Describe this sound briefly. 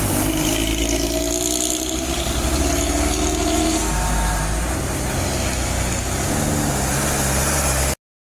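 Diesel engines of heavy vehicles passing close by on a road: a tour bus going past.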